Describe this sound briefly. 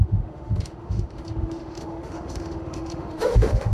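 Motorcycle riding over a rough, broken road: a steady engine hum under irregular low thumps of wind on the microphone.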